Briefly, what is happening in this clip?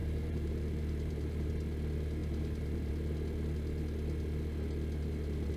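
Vespa GTS scooter's single-cylinder four-stroke engine running at a steady cruising speed, heard through the rider's helmet intercom microphone.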